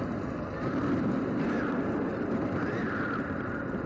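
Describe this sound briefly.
Dense, steady rumbling noise drone of a lo-fi raw black metal intro piece.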